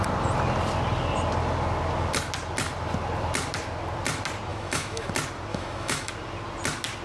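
Paintball marker firing a string of sharp pops, about fourteen shots at two to three a second, starting a little under two and a half seconds in.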